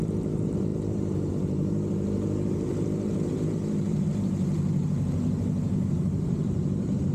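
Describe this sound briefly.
Kawasaki ZX-4RR's inline-four engine running at low speed in traffic.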